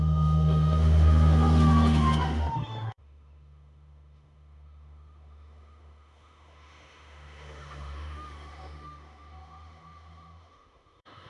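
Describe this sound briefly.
Police siren wailing over a steady low engine hum.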